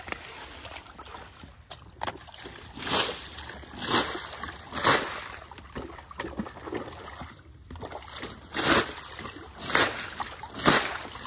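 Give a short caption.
Shallow muddy ditch water sloshing and splashing as it is worked by hand for fish.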